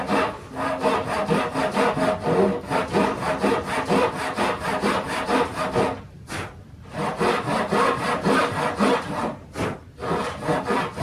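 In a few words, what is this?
handsaw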